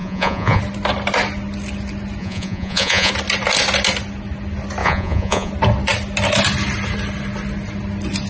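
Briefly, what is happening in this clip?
Plastic toy car-carrier truck and die-cast toy cars being handled: scattered clicks and short clattering runs of plastic and metal clacks as the truck's ramp and the cars are moved.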